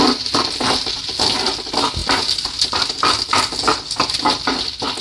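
A tempering of mustard seeds, shallots, dried red chillies and curry leaves sizzling in hot coconut oil in a pan: a steady hiss with frequent small crackles and pops.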